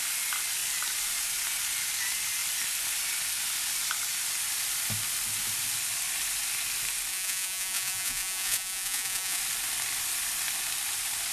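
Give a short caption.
Thin slices of raw beef, laid beside onions and peppers, sizzling steadily in a hot, oiled cast-iron pan.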